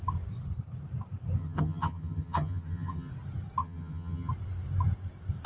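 Uneven low rumble of a car driving along a rough road, heard through an open window, with a few sharp clicks around one and a half to two and a half seconds in and short faint high chirps now and then.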